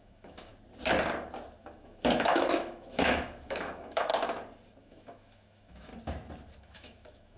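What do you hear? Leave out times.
Table football in play: a run of irregular sharp knocks as the ball is struck by the rod figures and rods bang against the table, each with a short ringing tail.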